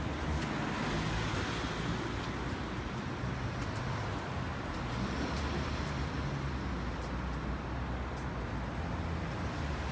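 City road traffic: car engines and tyres in a steady rumble, swelling as vehicles pass about one and a half seconds in and again near the end.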